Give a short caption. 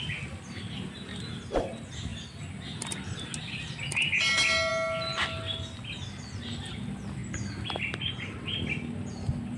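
Wild birds chirping and calling in short repeated phrases.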